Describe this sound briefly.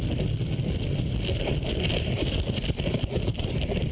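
Wind rushing over a body-mounted camera's microphone and a snowboard's base and edges sliding and carving on packed snow, a loud, steady rush.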